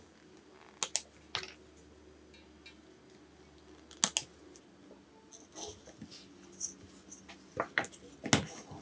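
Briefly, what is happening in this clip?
Hands handling 3D-printed plastic saw parts: scattered clicks, taps and scrapes as wires are threaded and the plastic handle is fitted onto the housing.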